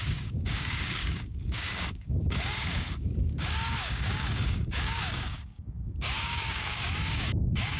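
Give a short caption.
Saker mini cordless electric chainsaw run in short bursts, its motor whine and chain buzz starting and stopping again and again. The pitch sags and recovers as the chain bites through small saplings and thin fruit-tree branches.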